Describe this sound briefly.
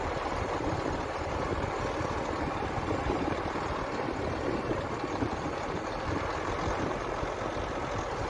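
Farm tractor engines running steadily during beet harvesting.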